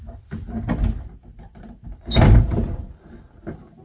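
Roof emergency exit hatch of a bus being unlatched and pushed open: a few light clicks and knocks, then one loud clunk about two and a half seconds in.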